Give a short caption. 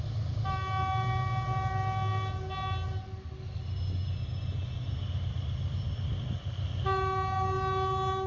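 Diesel-electric locomotive of the State Railway of Thailand (No. 4007) pulling a passenger train into a station, its engine running with a steady low rumble as it approaches.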